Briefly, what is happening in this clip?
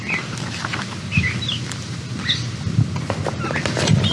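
A small bird chirping.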